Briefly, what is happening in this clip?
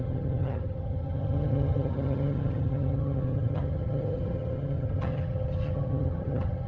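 Diesel engine of a Bobcat skid-steer loader running steadily at a constant speed.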